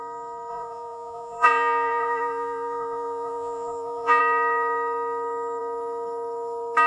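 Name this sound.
bell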